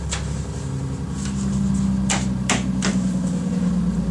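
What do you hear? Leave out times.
Scattered clicks and knocks of papers and pens being handled on a table.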